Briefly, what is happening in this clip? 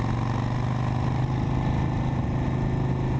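Harley-Davidson Sportster's air-cooled V-twin engine running steadily while the bike cruises, a steady low drone heard from on the motorcycle.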